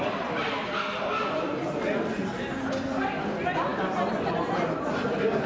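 Bull terriers barking and yipping amid the steady chatter of a crowd in a large hall.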